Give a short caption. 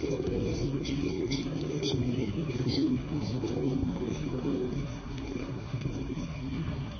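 Many small birds calling at once, quick overlapping chirps all through, over a steady low rumble.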